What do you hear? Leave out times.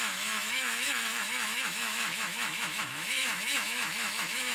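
Helix electric eraser running against airbrushed paper, erasing a shadow; its small motor whines with a pitch that wavers as it is pressed and moved.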